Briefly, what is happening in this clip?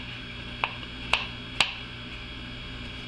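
Kitchen knife knocking on a wooden cutting board as ginger root is peeled and trimmed: about eight sharp knocks at uneven intervals, over a steady background hum.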